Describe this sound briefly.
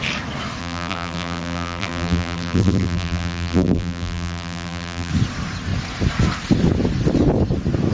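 Ducks quacking now and then over a steady outdoor background.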